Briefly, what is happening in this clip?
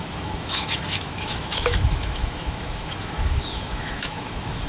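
Motorcycle cam chain jangling and clicking as it is handled and threaded through a cylinder-head gasket onto the studs, with scattered sharp metallic clicks and a few light knocks at irregular intervals.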